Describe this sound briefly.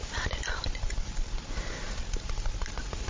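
Close-miked ASMR whispering with mouth clicks, over many soft low thumps from a makeup sponge dabbed against the cheek.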